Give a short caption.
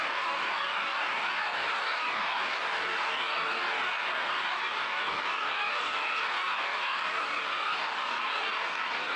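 Terex SP2010 vibratory roller's diesel engine running steadily, heard up close.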